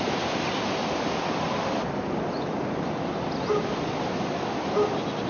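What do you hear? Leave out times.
Grill sizzling with a steady hiss.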